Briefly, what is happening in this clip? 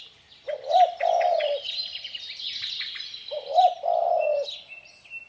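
Wild birds calling.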